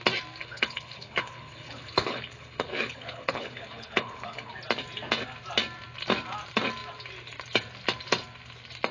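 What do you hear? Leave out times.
Sliced garlic and onion sizzling in hot oil in a wok, with a metal spatula clinking and scraping against the pan at irregular intervals as they are stirred.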